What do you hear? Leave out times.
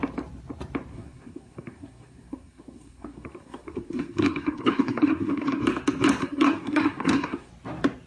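Screwdriver backing Torx screws out of a pressure washer's plastic housing: a run of irregular small clicks and scrapes, with a few sharper knocks.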